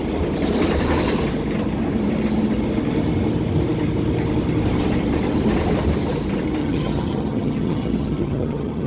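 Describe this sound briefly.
Inside a moving Mercedes-Benz OC500LE single-deck bus.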